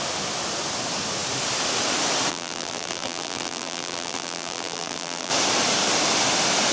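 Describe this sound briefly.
Sai Yok Yai Waterfall's wide cascade pouring over rock ledges into the river.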